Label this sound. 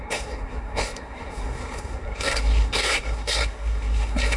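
hand trowel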